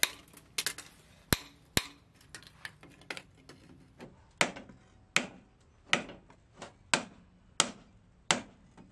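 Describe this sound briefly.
A steel hammer strikes a steel blade cut from a disc plough, resting on a steel post anvil.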